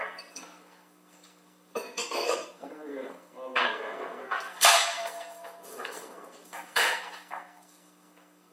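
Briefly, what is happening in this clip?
Steel chain hoist and beam trolley being handled, clinking and rattling metal on metal in irregular bursts.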